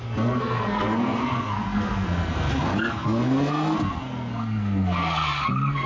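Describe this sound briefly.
BMW E30's engine being driven hard through corners, its pitch repeatedly rising as it revs and dropping again.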